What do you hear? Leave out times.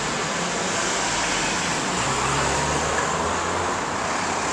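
Street traffic: car engines and tyres on the road.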